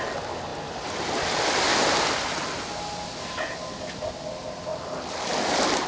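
Small waves washing in at the water's edge, the hiss of the wash swelling twice: around one and a half seconds in and again near the end.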